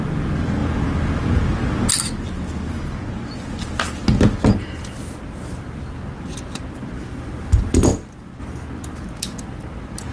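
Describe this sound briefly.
Sharp plastic clicks and knocks from a dismantled Logitech G Pro Wireless mouse's button frame being handled and taken out of a small clamp holder, over a low steady hum.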